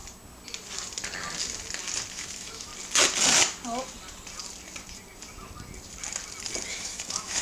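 Padded plastic mailer being torn open by hand, crinkling and rustling, with one loud rip about three seconds in.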